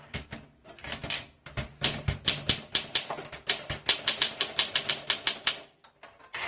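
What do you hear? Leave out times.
Olympia SM2 manual portable typewriter being typed on: rapid clacking keystrokes in quick bursts separated by short pauses.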